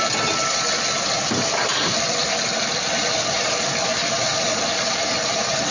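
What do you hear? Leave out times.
Chicken pieces sizzling and crackling as they fry in hot oil in a karahi, over a steady background roar.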